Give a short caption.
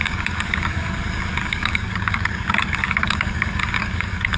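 ATV engine running low and steady, with frequent sharp clicks and knocks.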